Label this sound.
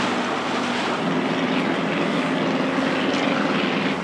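propeller plane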